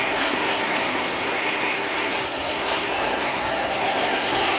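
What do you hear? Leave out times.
Audience applauding steadily, a dense even clapping that holds through the whole stretch.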